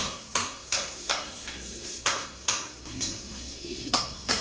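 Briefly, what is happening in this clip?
Steady hammering.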